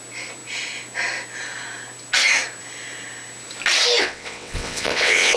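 A girl sneezing twice during a sneezing fit, two sharp bursts about a second and a half apart, followed by short voice sounds near the end.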